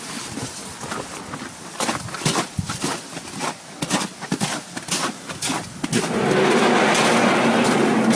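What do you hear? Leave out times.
Irregular footsteps and knocks.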